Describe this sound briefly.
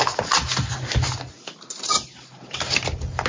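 Paper rustling and crinkling as hands handle and press down the pages of a handmade paper junk journal.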